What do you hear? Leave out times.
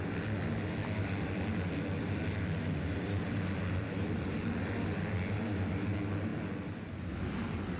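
A pack of MX2 motocross bikes racing, their engines running loud together with the pitch shifting as riders accelerate through the corners.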